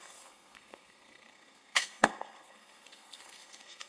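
Oregon ash bow with a rawhide bowstring loosing an arrow: two sharp snaps about a quarter second apart, about two seconds in, the second the louder.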